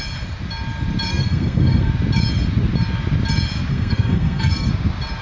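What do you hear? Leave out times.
Vintage M131.1 railcar approaching along the track, its engine and running gear rumbling and growing louder.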